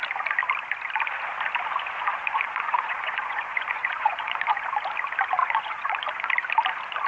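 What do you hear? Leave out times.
Shallow stream trickling and splashing over rocks: a faint, steady babble of running water, with many small splashes.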